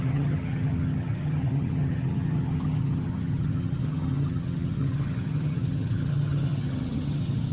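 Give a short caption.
An engine droning steadily throughout.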